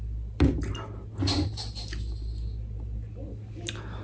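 Glass drinking jar set down on a hard surface: one sharp knock about half a second in, followed a second later by a short breathy sound.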